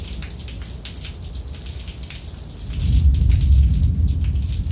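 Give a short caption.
Rain falling steadily.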